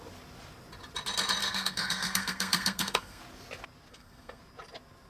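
Drill press quill being run down with the feed handle: a rapid, even mechanical clicking rattle of the spindle mechanism lasting about two seconds, followed by a few faint clicks and handling knocks as the chuck is taken in hand.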